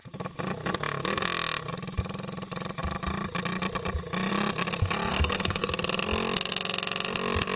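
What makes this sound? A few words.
kart engine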